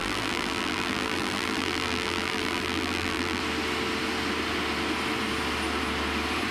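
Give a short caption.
Engine of a MOB-Flextrac tracked concrete-mixer carrier running steadily, in several takes spliced together.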